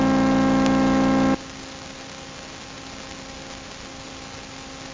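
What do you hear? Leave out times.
Steady electrical hum with a buzzy stack of fixed tones on a vehicle camera recorder's audio.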